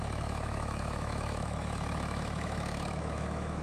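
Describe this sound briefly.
Swaraj 855 FE tractor's three-cylinder diesel engine running steadily while it works a rotavator through the soil.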